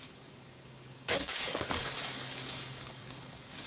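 A compound bow shot goes off suddenly about a second in, and the shot doe then crashes off through dry leaf litter in a rush of rustling that fades over the next couple of seconds.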